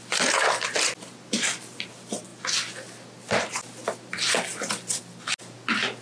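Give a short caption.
Hands kneading and mixing spiced mashed potato in a plastic bowl.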